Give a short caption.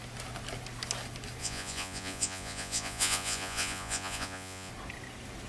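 Small precision screwdriver turning a screw into a laptop's plastic bottom cover.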